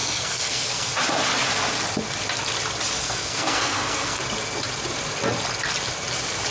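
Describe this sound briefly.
Restaurant kitchen cooking noise: repeated hissing, splashing bursts of liquid and a few sharp metal clinks over a steady low hum.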